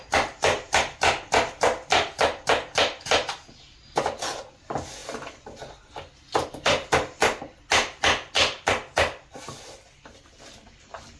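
Crinkle-cut knife chopping carrots on a wooden cutting board: a fast run of sharp chops about four a second, a pause, then a second run of chops that stops about two seconds before the end.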